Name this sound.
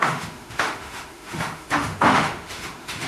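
footsteps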